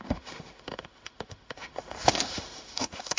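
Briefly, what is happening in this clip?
Trading-card hanger box packaging being torn open and handled.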